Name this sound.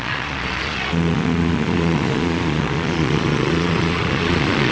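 engine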